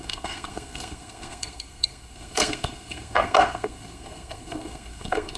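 Light metallic clicks and scrapes of a steel snap ring being worked by hand around the groove of a Muncie 4-speed transmission's input shaft bearing, with a couple of sharper clicks in the middle.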